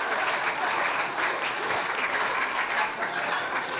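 Audience applauding after a punchline, a dense patter of many hands clapping that thins out near the end.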